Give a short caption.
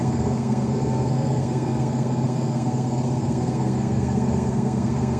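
Interior of an AKSM 321 trolleybus in motion.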